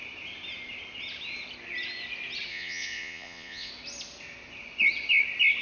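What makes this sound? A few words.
bird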